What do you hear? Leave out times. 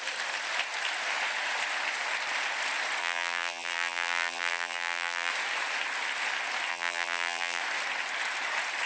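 Audience applauding.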